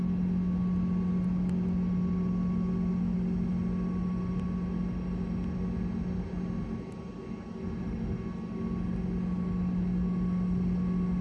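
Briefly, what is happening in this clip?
Cabin sound of a Boeing 717's two rear-mounted Rolls-Royce BR715 turbofans at taxi power: a steady rumble with a strong low hum and a fainter higher tone.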